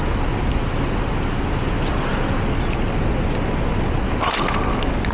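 Steady outdoor traffic noise, with a brief clatter about four and a half seconds in and a few faint ticks after it as the antenna base is handled and seated on the tripod's mount.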